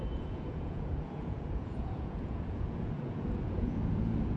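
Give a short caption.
Steady street traffic on a busy city avenue.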